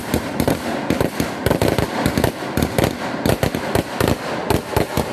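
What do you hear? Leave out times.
Aerial fireworks bursting in a rapid, continuous barrage.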